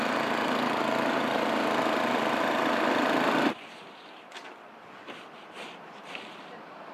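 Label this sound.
snowblower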